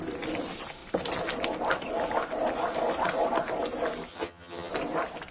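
Thick semolina halva mixture bubbling and popping in a frying pan as a wooden spoon stirs it, with many sharp little pops and clicks throughout.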